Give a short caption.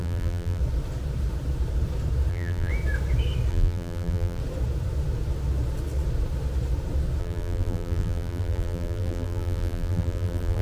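Steady low outdoor rumble of town ambience.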